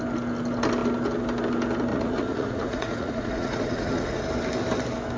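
Drill press running at its slowest speed, boring a 3/8-inch hole through a block of wood: a steady motor hum with a short click about a second in and a rise in cutting hiss around three to five seconds in.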